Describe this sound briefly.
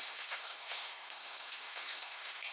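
Knife blade shaving and scraping along the edge of a wooden bow stave, cleaning up a patch of tear-out: a run of light, crisp, irregular scrapes and clicks.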